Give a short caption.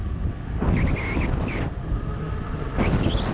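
Wind buffeting the microphone of a mountain bike's action camera at speed, mixed with tyre and frame rattle. A few short, wavering high squeals come through it.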